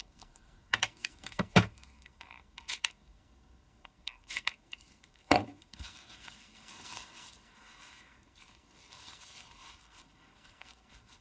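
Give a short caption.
Craft supplies handled on a cutting mat: scattered sharp knocks and clicks.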